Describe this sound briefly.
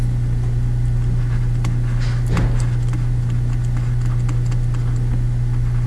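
A stylus tapping and scratching on a tablet screen as words are handwritten: small irregular clicks.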